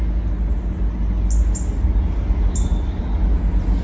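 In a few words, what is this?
tape measure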